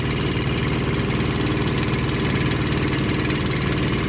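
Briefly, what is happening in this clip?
Boat engine running steadily with an even drone.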